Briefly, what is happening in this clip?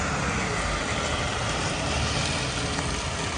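Ram 3500 Heavy Duty pickup with its 6.7-litre Cummins turbo-diesel on the move: a steady low engine drone under road and wind noise.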